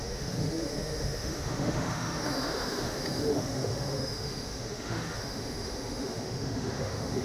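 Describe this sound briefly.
Blade nano CP X micro RC helicopter in flight, its motor and rotors making a thin high whine that wavers up and down in pitch as the throttle changes, over a steady rushing noise.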